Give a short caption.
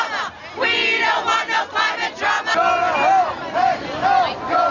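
A crowd of marchers chanting and shouting together.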